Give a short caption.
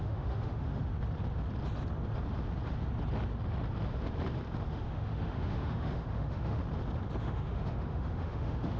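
A car driving steadily along a road: a continuous low rumble of road and wind noise, picked up by a camera mounted on the front bonnet.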